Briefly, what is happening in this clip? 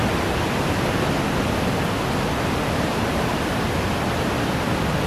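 Loud, steady rushing noise with no tone in it, starting and stopping abruptly.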